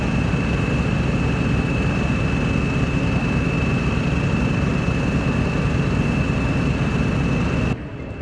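Engine running steadily: a constant high whine over a heavy rumble and hiss. It cuts off abruptly near the end.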